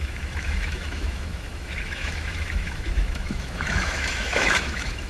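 Seawater sloshing and splashing against the side of a boat's hull at the waterline, over a steady low rumble. The splashing grows louder about two seconds in and again about four seconds in.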